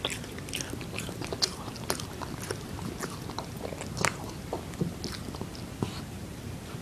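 Dog gnawing on a rawhide chew: irregular sharp clicks and crunches of teeth on the hide, several a second, with a few louder snaps.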